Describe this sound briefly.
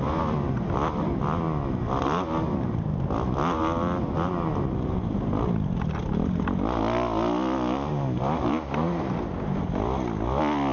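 Dirt bike engine revving hard and falling back again and again, its pitch climbing and dropping with each burst of throttle and gear change as the bike is ridden around a motocross track.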